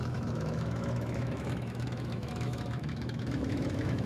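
Lowered Nissan Laurel SGX's engine and exhaust at a low idle as the car creeps past at walking pace, a steady low engine note.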